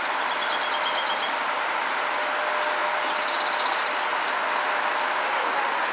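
Steady outdoor background noise beside a tram line, with two short runs of rapid high bird chirps, about half a second in and again around three and a half seconds in.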